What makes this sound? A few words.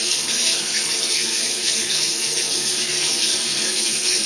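faucet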